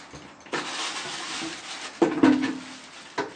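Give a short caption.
Plastic bag rustling as it is handled and set down, with a few sharp knocks as things are put in place.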